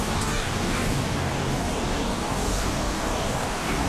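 Gelato vending machine's vacuum suction unit running, a steady loud rushing noise, while its suction hose is lowered toward the cups.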